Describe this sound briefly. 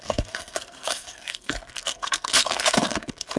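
Foil trading-card pack wrappers being torn open and crumpled by hand, one after another.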